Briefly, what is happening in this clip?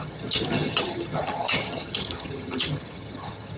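Close-miked eating: chewing with wet mouth smacks, heard as about half a dozen sharp clicks at irregular intervals.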